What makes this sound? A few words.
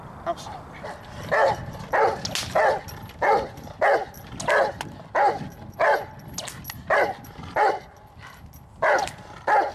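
dog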